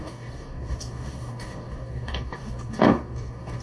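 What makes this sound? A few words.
knock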